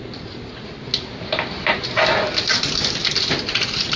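A few light clicks, then from about two seconds in a faint, rapid crinkling and crackling of a small wrapper being handled and picked at with the fingers.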